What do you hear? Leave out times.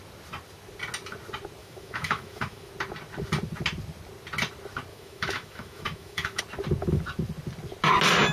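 Steel hand tools and parts clinking and knocking against a gearbox casing while a spanner works on a top-cover fitting: irregular light clicks.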